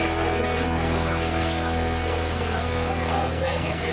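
Several people talking over a steady, loud low hum.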